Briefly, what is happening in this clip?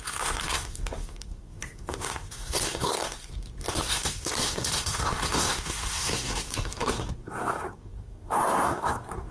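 Plastic packaging crinkling and tearing in irregular bursts as packets of slime add-ins are handled and opened.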